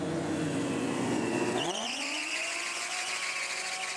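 Sport motorcycle engine revved sharply up about two seconds in and held at high revs while the rear tyre spins and squeals against the pavement in a burnout.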